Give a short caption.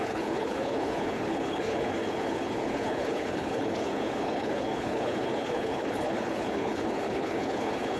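Steady rushing noise of a commercial kitchen exhaust hood fan running, with a few sharp clicks from handling at the counter.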